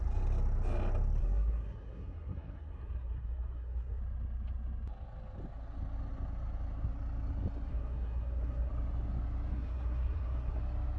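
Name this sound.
heavy machinery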